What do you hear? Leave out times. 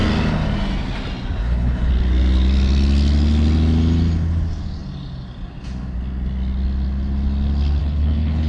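Heavy diesel trucks passing one after another, engines running low and tyres humming, with the engine pitch climbing in steps as a truck pulls away through its gears.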